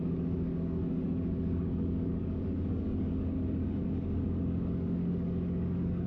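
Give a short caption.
Cabover Peterbilt semi truck's diesel engine running steadily under load, with a few brief falling glides in pitch.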